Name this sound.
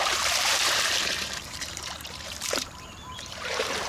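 draining water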